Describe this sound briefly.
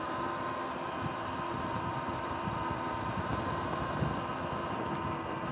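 Sur-Ron electric dirt bike's motor whining, rising in pitch as it speeds up, holding a steady pitch while cruising.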